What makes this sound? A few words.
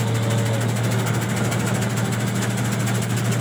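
combine harvester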